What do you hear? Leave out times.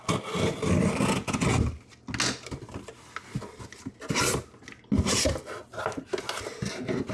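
Cardboard shipping box being handled and opened by hand: irregular bursts of tearing, scraping and rubbing of tape and cardboard.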